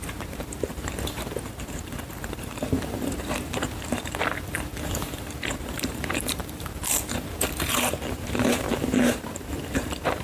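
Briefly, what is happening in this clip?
Close-miked eating: mouthfuls of mie goreng (fried noodles) chewed with crunchy bites and sharp clicks.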